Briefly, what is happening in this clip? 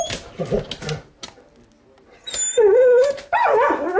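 An excited dog whining and yipping in high, gliding cries.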